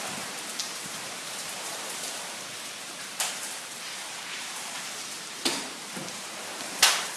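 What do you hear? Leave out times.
Heavy thunderstorm rain pouring down, a steady hiss, with a few sharp short knocks scattered through it.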